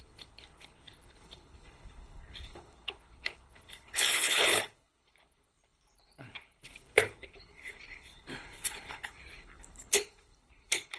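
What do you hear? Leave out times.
Hand tools on motorcycle brake bolts: a ratchet and torque wrench clicking and knocking against metal in scattered, irregular clicks.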